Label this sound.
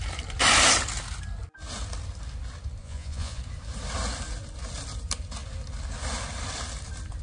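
broom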